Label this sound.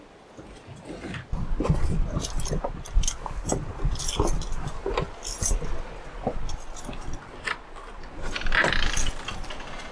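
footsteps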